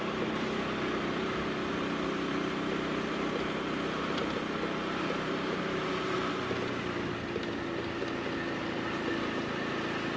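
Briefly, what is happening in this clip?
Motorcycle engine running steadily at low speed, its pitch drifting slightly, over street traffic noise.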